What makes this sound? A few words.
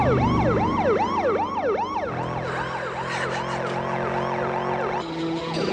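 police siren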